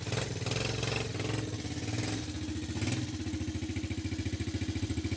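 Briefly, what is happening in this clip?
Small kids' quad ATV engine running steadily at idle with slight changes in speed as the quad is moved a short way. It is freshly serviced and running well, like new.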